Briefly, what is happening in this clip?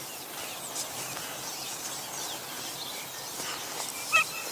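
Beagle puppy yelping on the trail of a deer: a run of about a dozen short, high yelps.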